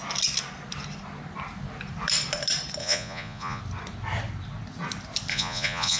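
Light metallic clicks and taps of a throttle cable and billet twist-throttle housing being handled and fitted, with two sharper clicks about two seconds in.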